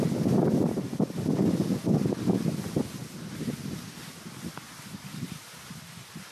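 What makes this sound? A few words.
wind and skis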